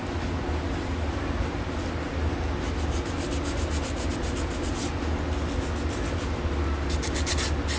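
Sanding stick rubbing the edges of a paper cut-out in quick back-and-forth strokes, about four to five a second and clearer in the second half, distressing and finishing the paper edge. A steady low hum runs underneath.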